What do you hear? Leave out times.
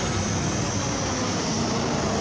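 Boeing 737 airliner passing low overhead on landing approach.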